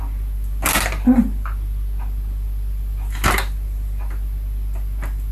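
Cardboard coffee-pod boxes being handled and set down on a wooden counter: a few short knocks and rustles, about half a second in and again a little past halfway, over a faint low hum.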